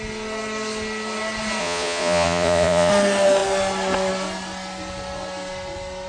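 Radio-control model airplane's motor and propeller whining as it flies overhead, growing louder, then dropping in pitch as it passes about three seconds in, and running on steadily as it moves away.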